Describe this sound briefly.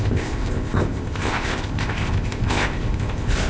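Plastic sheeting rustling and crinkling as it is handled and pressed flat against a wall, with irregular sharp crackles.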